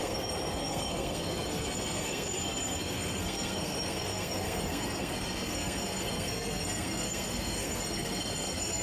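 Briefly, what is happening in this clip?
Oxy-fuel cutting torch burning, a steady rushing hiss, as it cuts the old fire tubes out of the boiler's tube sheet.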